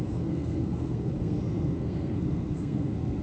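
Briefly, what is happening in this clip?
Steady low drone of a jet airliner's engines and airflow heard from inside the passenger cabin in flight, with a few faint ticks.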